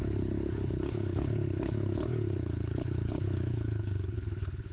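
Mini dirt bike engine running steadily at low speed on a rough dirt trail, with clatter and knocks from the bike jolting over bumps and sticks; the engine eases off near the end.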